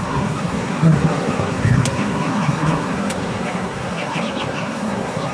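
Young chickens cheeping now and then, short high falling chirps, some in quick pairs. Two low muffled bumps about a half and one and a half seconds in are the loudest sounds.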